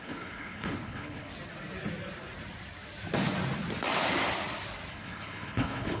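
A cricket bat striking tennis balls in an indoor practice net: a light knock about a second in, then two loud sharp cracks a little past halfway, the second ringing on in the hall, and another knock near the end.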